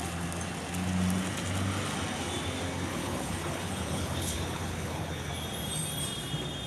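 Road traffic: a steady low rumble of vehicle engines running close by.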